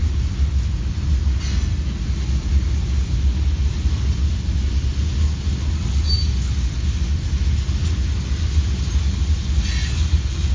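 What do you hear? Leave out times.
Freight train of loaded tank cars rolling steadily past on the rails, a constant low rumble. A few short high-pitched wheel squeaks are spread through it.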